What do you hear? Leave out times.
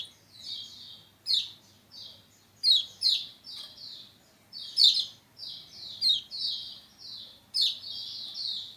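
Caged Lombok white-eye (pleci, kecial kuning) calling steadily.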